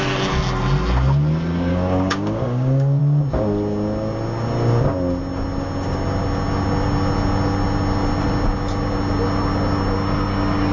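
Audi S3 race car's turbocharged four-cylinder engine heard from inside the cockpit, accelerating hard with the pitch climbing through two upshifts about three and five seconds in. It then holds a steady drone at constant speed.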